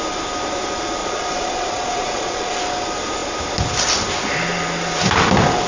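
Handling noises from a MIG welding torch and its cable being pulled out and laid on a workbench: a sharp click about three and a half seconds in, then a couple of loud knocks near the end, over a faint steady hum.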